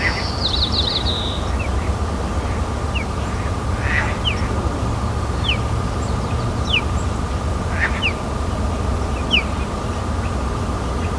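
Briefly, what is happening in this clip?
Birds calling.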